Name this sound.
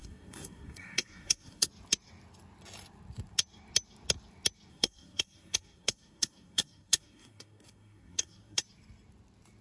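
pry bar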